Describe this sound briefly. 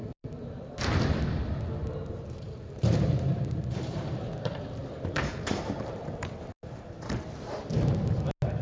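A football being kicked and rebounding off the pitch's side boards: repeated sharp thuds at irregular intervals, each ringing on in a long echo through a large indoor hall.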